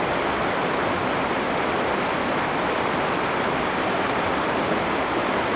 Irrigation waterway, Traffic Sound, The sound of water, Very hot weather
Zoom H2n MS+ XY
Taitung County, Guanshan Township, 7 September